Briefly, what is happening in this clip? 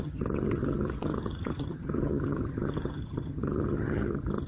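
A domestic cat purring steadily, close up.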